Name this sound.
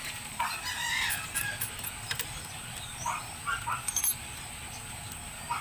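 rooster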